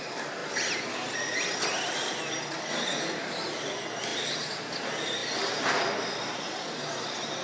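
Several 1/10-scale electric RC stadium trucks racing: high whines from their electric motors and gearing rise and fall as they accelerate and brake, several overlapping, over a steady background hiss.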